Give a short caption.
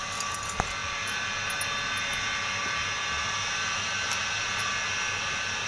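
Steady machine-like hum with several high steady tones. Small clicks and light rustles come and go over it as a cloth towel is rubbed over a parrot.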